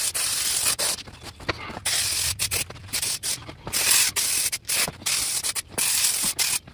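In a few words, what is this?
spray can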